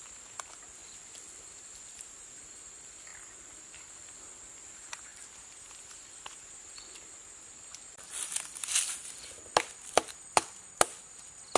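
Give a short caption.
Steady high-pitched insect drone.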